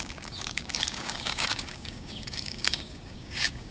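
Plastic bag crinkling and rustling in hands rummaging through a backpack, with irregular small clicks.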